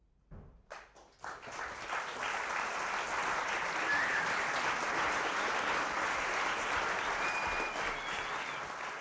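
Theatre audience applauding: a few scattered claps about half a second in swell quickly into full, steady applause, with a few short calls from the crowd.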